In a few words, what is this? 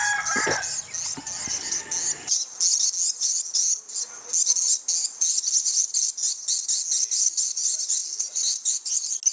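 knife sharpening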